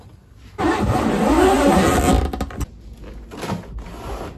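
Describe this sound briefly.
Soft rubbing and light knocks of a cloth wiping a desk.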